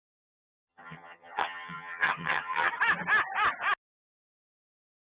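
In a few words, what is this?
laughter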